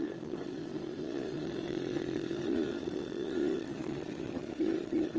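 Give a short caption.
Viper 150cc dirt bike engine running under steady throttle.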